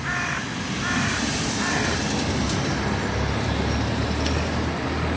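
Steady outdoor city ambience: a continuous low rumble and hiss of distant traffic, with a few brief high calls in the first two seconds.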